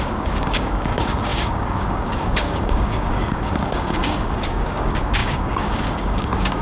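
Tennis rally: sharp knocks of racket strikes and ball bounces, with scuffing footsteps on the clay court, over a steady low background hum. The loudest knock is a racket strike about four seconds in.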